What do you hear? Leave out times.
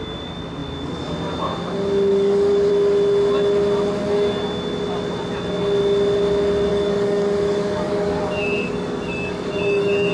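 Fire engine's aerial ladder under hydraulic power, a steady mechanical whine over an engine hum.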